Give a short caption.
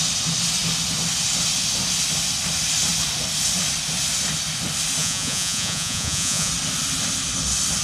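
Pt47 steam locomotive letting off steam.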